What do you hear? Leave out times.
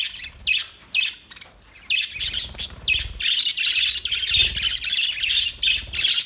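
A flock of budgerigars chattering and chirping.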